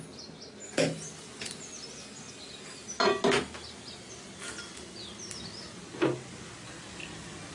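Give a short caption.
Popcorn kernels popping in hot oil in a wok: a dense crackle of pops over a sizzle.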